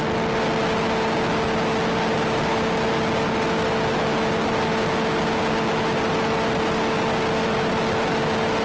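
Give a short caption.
Steady hiss with a constant buzzing drone, unchanging throughout: the in-flight audio of an FPV Sky Surfer glider cruising with its electric pusher motor at steady throttle.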